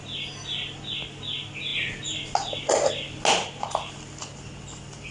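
A bird calling a quick run of short falling chirps, about three a second, for roughly three seconds. A few sharp clicks or knocks come in the middle of the run, the last one the loudest sound.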